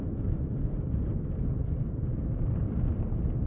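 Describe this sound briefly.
Automatic tunnel car wash heard from inside the car: a steady heavy rumble of spinning cloth brushes and water sheeting over the body and windshield.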